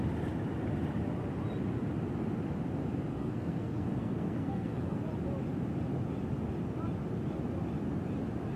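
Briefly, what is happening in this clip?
Water spilling over a concrete dam spillway, a loud steady rush of falling water.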